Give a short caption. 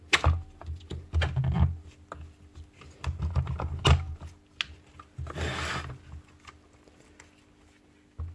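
Plastic and metal parts clunking and clicking as the circular saw is put back together.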